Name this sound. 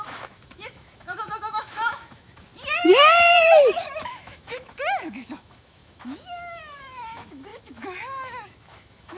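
woman's voice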